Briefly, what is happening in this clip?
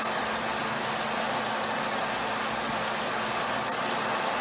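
Mira Advance ATL thermostatic electric shower running on full cold, water spraying steadily from the shower head into the cubicle, with a faint steady hum underneath. This is its post-installation commissioning run.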